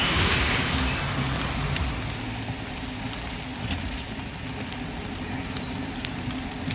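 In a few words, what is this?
vehicle engine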